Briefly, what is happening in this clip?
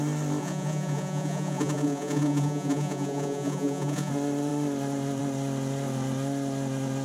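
OS 120 nitro glow engine of a radio-controlled airboat running steadily at a held throttle.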